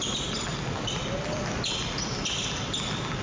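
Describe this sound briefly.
Several basketballs being dribbled at once on a hardwood gym floor, with many overlapping bounces. Short high-pitched squeaks come again and again throughout, typical of basketball shoes on the court.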